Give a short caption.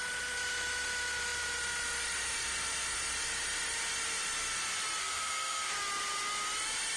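MJX F45 RC helicopter's electric motor and rotor whining up close from its on-board camera, the pitch dipping and rising several times as it flies, over a steady hiss.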